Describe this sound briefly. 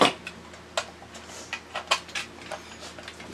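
Irregular metal clinks, taps and knocks from the tin-plate body and parts of a Chief Smoky reproduction toy robot being handled and worked on by hand, a handful of them much louder than the rest.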